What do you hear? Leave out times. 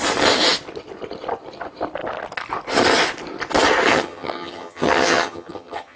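A person eating black bean sauce instant noodles close to the microphone.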